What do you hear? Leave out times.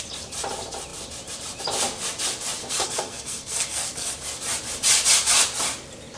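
A large paintbrush scrubbing acrylic paint across a stretched canvas in long back-and-forth horizontal strokes, a dry, scratchy rubbing that comes in runs with short pauses between.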